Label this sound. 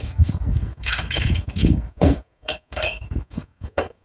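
ratchet wrench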